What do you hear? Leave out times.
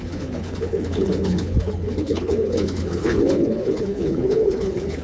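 Several Buchón Gaditano pouter pigeons cooing continuously, their low, wavering coos overlapping, over a steady low hum.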